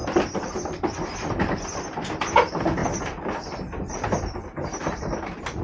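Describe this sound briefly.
Wooden gearing of a windmill turning in the cap.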